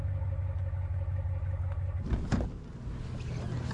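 A truck's engine running with a steady low hum. About two seconds in come two sharp clicks, the door being opened, and the sound opens up to the outside air.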